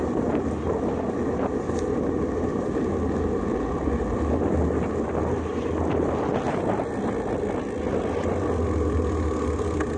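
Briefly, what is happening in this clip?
Steady wind and tyre noise from a road bike riding on pavement, heard through a handlebar-mounted camera.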